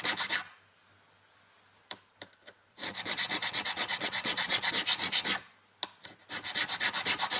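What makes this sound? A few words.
fret file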